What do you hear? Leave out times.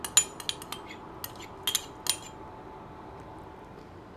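Metal spoon scraping and tapping tomato paste out of a small ceramic ramekin.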